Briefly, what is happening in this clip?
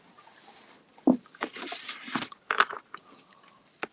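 A pen scribbling on paper in short, scratchy, intermittent strokes, with sheets of paper being shifted and rubbed against each other.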